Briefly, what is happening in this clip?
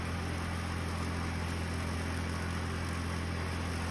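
Tractor engine running steadily at constant speed, driving a belt-driven mower that cuts strawberry plants.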